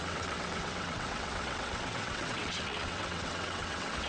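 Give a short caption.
Farm utility tractor's diesel engine running steadily at low speed as the tractor creeps forward.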